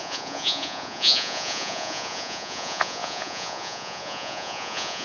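Outdoor forest ambience with a steady high-pitched insect drone, broken by a couple of brief sharper sounds about a second in.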